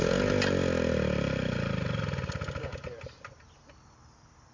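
A small gasoline push lawnmower engine is pull-started and fires at once. It runs loudly for about three seconds while its pitch falls steadily, then dies out: the mower will not keep running.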